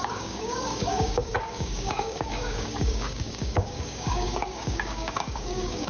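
Pancake batter being stirred briskly in a mixing bowl, the metal utensil clicking against the bowl in quick irregular strokes, over the steady sizzle of batter frying on a hot griddle.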